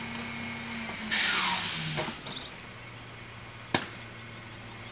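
Rear-loading garbage truck's engine running at raised speed, then dropping to a lower idle about a second in, with a burst of air hiss as it drops. A single sharp knock just before four seconds in as the wheeled trash cart meets the back of the truck.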